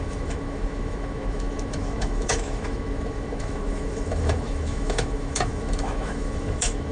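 A few sharp metal clicks, with a long screwdriver tapping against a steel monitor chassis; the loudest comes near the end. A steady electrical hum runs underneath.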